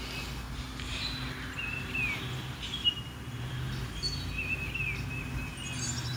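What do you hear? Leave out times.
Outdoor ambience: a few short bird chirps now and then over a low steady hum.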